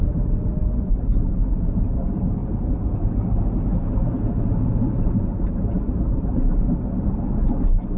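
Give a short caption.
Steady engine and road rumble of a vehicle driving through town traffic, mostly deep in pitch.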